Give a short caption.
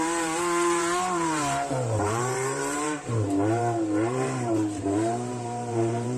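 Off-road jeep's engine revving hard under load as it climbs a steep dirt slope, its pitch dropping and climbing again several times as the throttle is worked.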